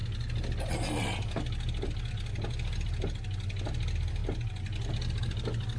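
1967 Ford Galaxie engine idling steadily, freshly started, with a light click repeating about every two-thirds of a second and a brief rustle about half a second in.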